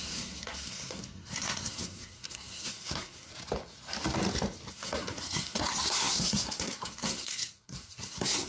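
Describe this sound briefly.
Clear plastic packaging bags crinkling and rustling as wrapped vacuum cleaner accessories are handled and unpacked. The crinkling comes in irregular bursts.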